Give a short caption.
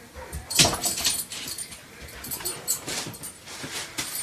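A 10-month-old blue heeler–Australian Shepherd mix making a string of short, quiet whimpers and yips.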